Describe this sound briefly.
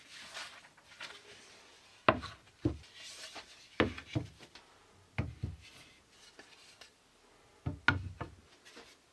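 Woodworking sounds at a wooden workbench.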